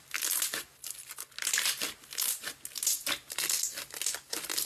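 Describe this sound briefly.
Hands pressing, squeezing and poking slime: fast runs of sticky crackles and pops.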